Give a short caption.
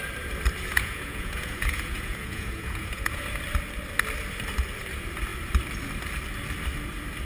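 Speed-skate blades scraping and swishing on ice stroke after stroke, with scattered sharp clicks, under a steady low rumble of wind on the microphone of a moving skater's camera.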